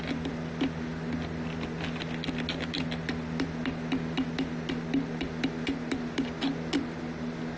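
Smartphone keyboard clicks as someone types on a touchscreen: a few scattered taps, then a quick run at about four a second that stops about a second before the end, over a steady low hum.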